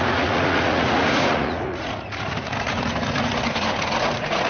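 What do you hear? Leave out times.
Top Fuel dragster's supercharged nitromethane V8 at full throttle during a burnout, the rear tyres spinning and smoking.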